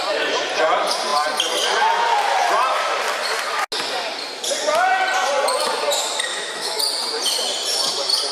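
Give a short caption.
Basketball game in a large gym hall: a ball bouncing on the hardwood court, sneakers squeaking and players calling out, all echoing.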